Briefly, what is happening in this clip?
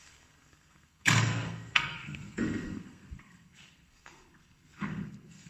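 A lift's hinged landing door being opened and handled.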